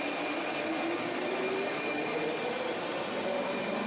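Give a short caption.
A JR 201 series electric train stands at the platform with its equipment humming steadily.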